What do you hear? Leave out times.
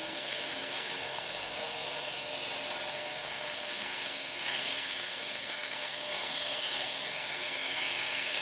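CNC plasma cutter torch cutting through metal plate, a steady loud hiss.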